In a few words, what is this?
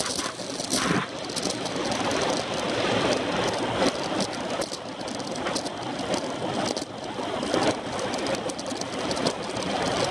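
wind noise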